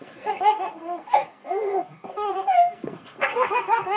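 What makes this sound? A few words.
baby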